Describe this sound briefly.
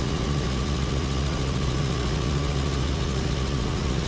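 Helicopter in flight: a steady, loud engine and rotor drone with a strong constant low hum and fainter steady higher tones.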